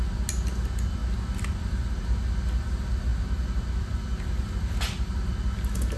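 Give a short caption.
Light clicks and taps of a pillow-block bearing and steel fan shaft being handled and adjusted on a workbench.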